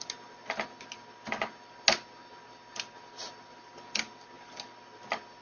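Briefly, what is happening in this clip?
Computer keyboard keystrokes: about fifteen sharp clacks at an uneven, hunt-and-peck pace as lines of G-code are typed in.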